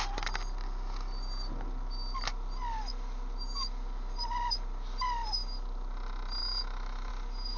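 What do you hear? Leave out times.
Car moving slowly, heard through a dashcam microphone in the cabin as a loud steady low drone.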